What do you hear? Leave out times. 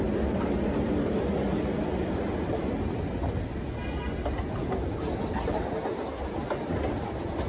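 New York City Subway 1 train running along elevated track.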